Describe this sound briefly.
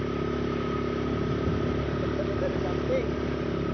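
Small ATV engine running steadily at a low, even speed while riding, its pitch drifting up and down a little, with a thin steady whine above it.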